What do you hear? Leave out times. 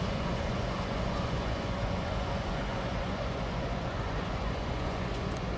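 Farm tractor engines running steadily without revving up or down, a dense low rumble with a faint steady hum through it.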